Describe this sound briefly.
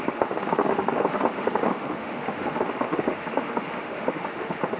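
Rain falling against a window.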